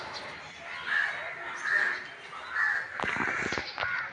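A crow cawing three times, about a second apart, followed by a sharp click just after three seconds in.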